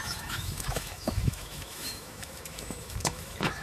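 Footsteps on paving slabs with faint handling rustle, and a few short knocks, the loudest a sharp one near the end.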